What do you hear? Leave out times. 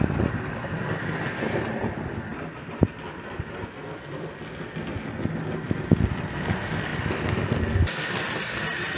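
Hornby OO-gauge model of an LMS Stanier Class 5 4-6-0 running round the track: its small electric motor whirring and its wheels rolling on the rails in a steady rushing hiss, with a few sharp clicks.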